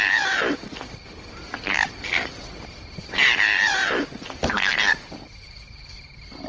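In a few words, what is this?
koala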